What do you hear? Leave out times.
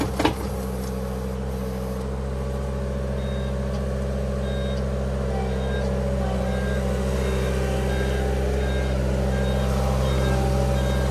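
Avant 423 compact loader's diesel engine running steadily under way.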